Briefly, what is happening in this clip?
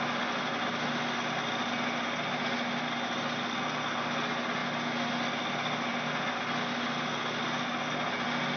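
Shopsmith running steadily, spinning a stainless steel tube as a rag polishes it: a constant hum with a high whine over an even rushing noise.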